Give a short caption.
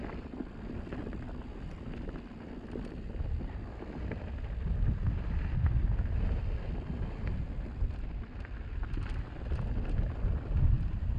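Wind buffeting the microphone of a mountain biker's camera on a fast downhill, a low rumble that swells and fades in gusts. Under it run the crunch of mountain bike tyres on loose, dusty, rocky dirt and scattered clicks and rattles from the bike over rocks.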